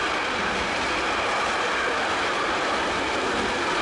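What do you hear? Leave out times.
Freight train approaching and rolling past.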